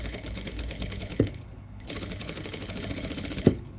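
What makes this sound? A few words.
sewing machine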